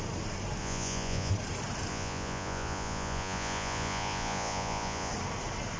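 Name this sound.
car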